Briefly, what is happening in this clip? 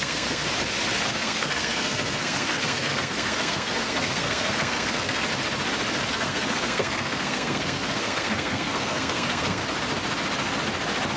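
Steady, dense rushing noise of a railway ballast cleaning machine digging out track ballast, stones churning and pouring as it works.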